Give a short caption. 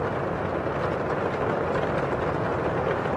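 Gentle rain falling steadily, a dense, even hiss with no distinct drops standing out.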